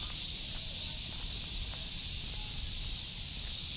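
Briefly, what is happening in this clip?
Steady rain falling, a loud even hiss.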